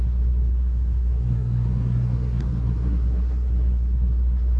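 Fishing boat's engines running steadily under way: a deep, even drone.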